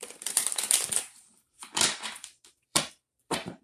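A deck of tarot cards being shuffled by hand: a papery shuffle lasting about a second, then three shorter ones.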